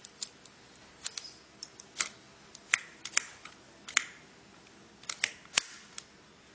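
Irregular sharp metallic clicks and snaps as a scale-model .50-cal machine gun that fires .22 rounds is loaded: the cartridge belt is seated in the feed tray and the top cover is pressed shut. The loudest snaps come in the middle and near the end.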